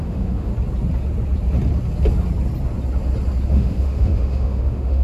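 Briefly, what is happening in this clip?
Mercedes-Benz OH 1626 coach running on the road, a steady low engine and road rumble heard from inside the cabin, with a few light knocks or rattles now and then.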